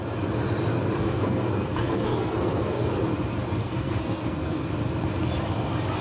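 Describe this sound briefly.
Steady low rumble of background noise with no speech, broken by a few faint clicks.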